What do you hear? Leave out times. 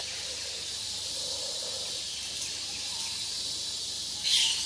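Steady high-pitched drone of insects in the forest.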